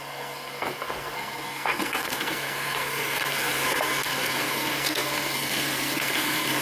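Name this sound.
laser printer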